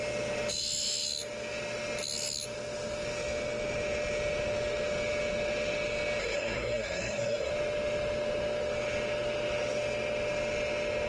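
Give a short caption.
Tool and cutter grinder running with a steady whine as its dish wheel takes very light cuts on the teeth of a 15-tooth milling cutter, sharpening their primary clearance. Five brief high hissing bursts stand out from the steady grinding noise.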